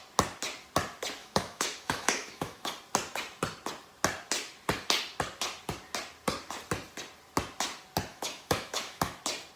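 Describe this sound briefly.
A soccer ball being juggled.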